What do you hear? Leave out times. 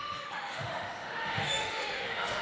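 Live netball court sound: repeated thuds of the ball and players' feet on the sports-hall floor, with players' voices calling out.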